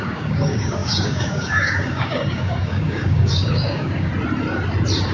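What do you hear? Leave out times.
Game-bird chicks peeping.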